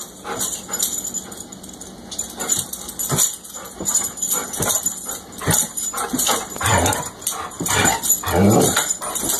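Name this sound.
dog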